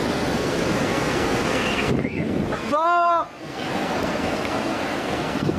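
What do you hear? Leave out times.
Steady wash of ocean surf breaking on the beach, with wind buffeting the microphone.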